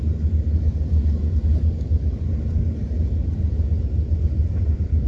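Steady low rumble on the microphone with a light hiss above it, unbroken throughout.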